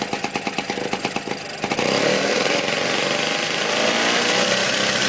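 Single-cylinder petrol engine of a 1950s Villiers-engined lawn mower, just kickstarted after two years unused, idling with an even beat of firing strokes. About one and a half seconds in it is revved up and runs faster and louder.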